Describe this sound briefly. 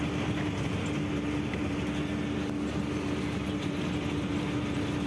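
Truck running on the road: a steady engine and road drone with one constant hum, even in loudness.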